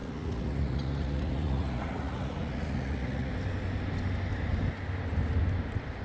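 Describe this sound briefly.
Downtown street traffic: a motor vehicle's engine running with a low, steady hum over the general noise of city traffic.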